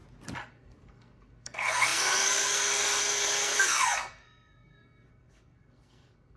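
DeWalt FlexVolt cordless circular saw triggered for about two seconds: the motor spins up with a rising whine, runs steadily, then winds down with a falling whine when released.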